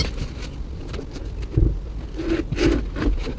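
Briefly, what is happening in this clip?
Scissor jack being cranked by hand, lifting the van's front corner.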